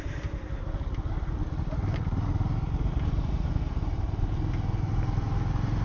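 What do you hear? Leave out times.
Motorcycle engine running steadily while riding along, a low even drone with little change in speed.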